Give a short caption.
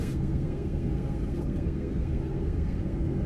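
Steady low rumble of cabin noise inside a Boeing 747-8, with a faint whine above it.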